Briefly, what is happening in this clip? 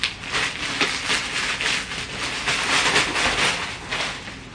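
Plastic mailer bag crinkling and rustling as it is handled and a garment is pulled out of it.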